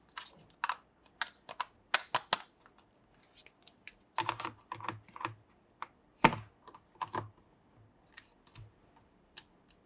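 Small hard plastic toy pieces being handled, making a string of irregular sharp clicks and taps, with a few duller knocks about halfway through.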